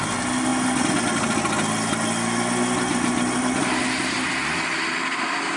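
Rotary (Wankel) engine of a Soviet VAZ 2108 idling steadily.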